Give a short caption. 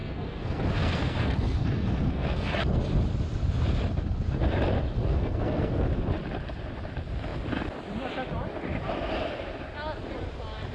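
Wind buffeting the microphone of a fast-moving camera, over a continuous scraping rumble of ski edges sliding on hard-packed snow.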